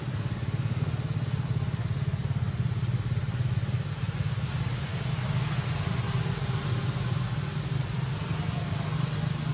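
Steady low rumble of a motor vehicle engine running at idle, unchanging throughout.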